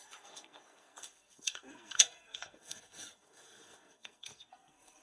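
Handling noises: rustling and light knocks as a cloth mat is spread on the floor in front of a kitchen sink cabinet, with one sharp click a little over two seconds in.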